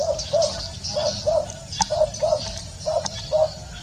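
A dog barking in a quick, even run of short barks, about three a second, with birds and insects chirping behind.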